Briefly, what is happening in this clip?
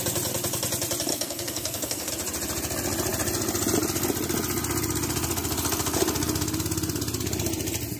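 New 200 cc single-cylinder four-stroke engine, of the small stationary kind, running steadily at a fast idle.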